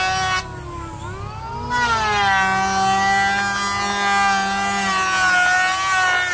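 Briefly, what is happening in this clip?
A few short clicks.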